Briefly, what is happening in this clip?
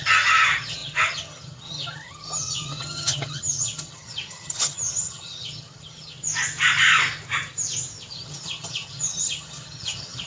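Red junglefowl decoy rooster clucking and stirring as it pecks in dry leaves, not crowing.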